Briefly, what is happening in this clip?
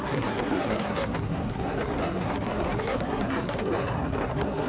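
Strong wind blowing across the microphone aboard a small sailing yacht: a loud, steady rushing noise with no engine note in it.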